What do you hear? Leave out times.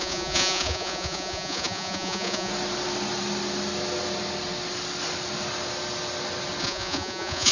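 Hydraulic system of a Cincinnati 230-ton CNC press brake running with a steady hum as the ram cylinder is cycled.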